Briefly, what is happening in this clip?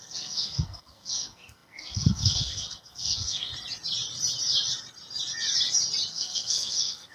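Pencil lead scratching on paper in quick shading strokes, with a few brief pauses.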